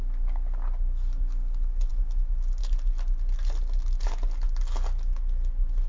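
Foil wrapper of a Bowman baseball card pack crinkling as it is torn open by hand, the crackle thickest from about two and a half to four and a half seconds in, over a steady low electrical hum.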